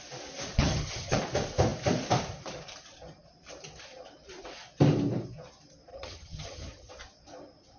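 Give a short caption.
Kitchen handling noise.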